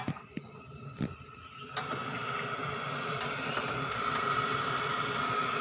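A few light knocks, then a sharp click about two seconds in, after which a gas welding torch flame hisses steadily, heating an aluminium refrigerator evaporator for aluminium-rod welding.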